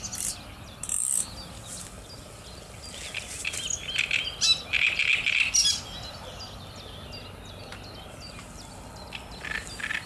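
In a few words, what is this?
bird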